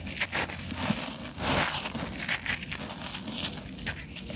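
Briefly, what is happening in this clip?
Hands digging into and squeezing dry crushed concrete rubble and dust, which gives a continuous, irregular gritty crunching and crumbling as the pieces break and grind against each other.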